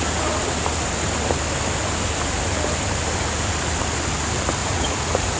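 Steady, even outdoor rushing noise with a hiss high in pitch, marked by a few faint scattered ticks.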